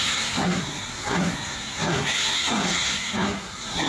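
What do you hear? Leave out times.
GWR 4-6-0 steam locomotive pulling away from a stand.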